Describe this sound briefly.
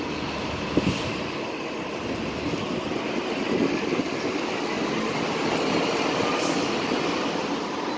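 City transit bus diesel engines running at a bus terminal, a steady drone.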